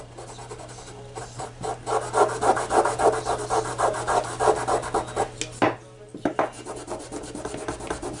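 A cloth rubbed fast back and forth along the edge of a painted coaster piece, scrubbing off paint that is only dry to the touch to give it a distressed look. The strokes come several a second, with a brief pause about two-thirds of the way through.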